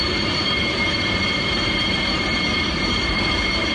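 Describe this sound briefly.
Bombardier TRAXX class 185 electric locomotive hauling a train slowly out of the station: a steady low rumble with a steady high-pitched whine over it.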